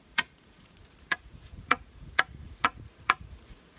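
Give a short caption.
Machete chopping a branch laid across a fallen log.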